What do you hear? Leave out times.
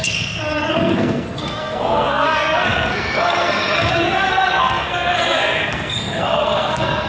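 Basketball being dribbled on an indoor gym floor, the repeated bounces echoing in the large hall, over the shouts and chatter of players and spectators.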